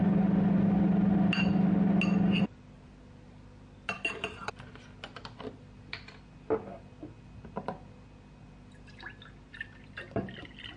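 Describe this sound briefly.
Beaten egg sizzling as it is poured into hot oil in a nonstick frying pan, over a steady low hum, with occasional clicks and clinks.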